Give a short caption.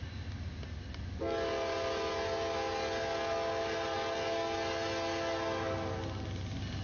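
Norfolk Southern GE Dash 9-40CW diesel locomotive sounding its air horn in a long-long-short-long grade-crossing pattern as it passes.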